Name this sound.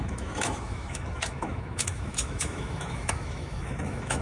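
gas grill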